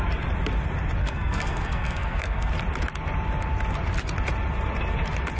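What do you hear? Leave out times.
Outdoor wind buffeting the microphone: a steady, uneven low rumble with scattered crackles, and a thin steady whine above it.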